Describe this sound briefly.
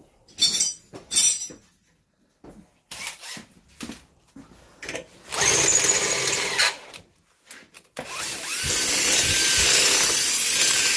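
Power drill widening a pilot hole in a plastic delivery box to take a 12 mm bolt: a few sharp clicks first.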